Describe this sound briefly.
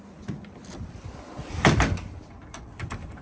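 Scattered clicks and knocks from a uPVC door's handle and euro cylinder lock being handled with a key.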